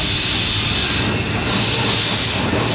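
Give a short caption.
Marion-Osgood Model 73 steam shovel, built about 1910, working a dirt pile: its steam engines hiss and exhaust while chains and gears clank as the dipper digs and hoists.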